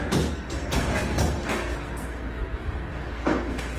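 A few scattered knocks and clunks of things being handled, most of them in the first second and a half and one more near the end, over a steady low hum.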